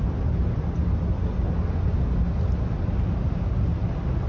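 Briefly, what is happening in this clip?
Steady low rumble and rushing noise of a ship under way, with wind.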